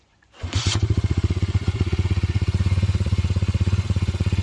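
Apollo RFZ 150 dirt bike's single-cylinder four-stroke engine cuts in suddenly about half a second in, then idles steadily with a fast, even putter.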